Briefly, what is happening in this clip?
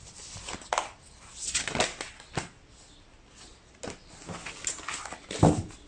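A deck of tarot cards shuffled by hand, overhand: soft, irregular slaps and rustles of the cards, with a sharper clack now and then.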